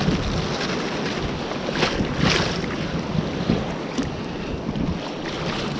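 Shallow sea water sloshing and splashing as a gill net is hauled up out of the water by hand, with wind buffeting the microphone. The splashing surges louder for a moment about two seconds in.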